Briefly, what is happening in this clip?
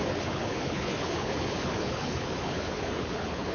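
Ocean surf washing onto a rocky beach: a steady, even rush of waves.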